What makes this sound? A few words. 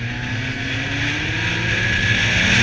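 snowmobile engine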